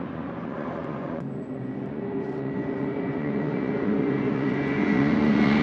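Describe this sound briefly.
Aston Martin Vantage GT3 race cars' twin-turbo V8s at speed on a wet track. One approaches with its note holding steady.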